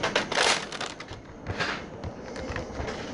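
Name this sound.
toy blaster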